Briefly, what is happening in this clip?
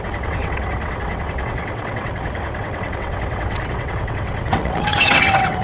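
A steady low engine-like rumble.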